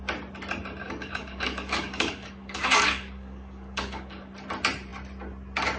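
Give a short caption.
Small metal clicks, taps and scrapes, with keys jangling, as a euro-profile lock cylinder is worked out of a mortise door lock and a new cylinder with its keys is slid into place.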